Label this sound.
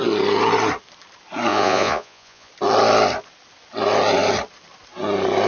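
bear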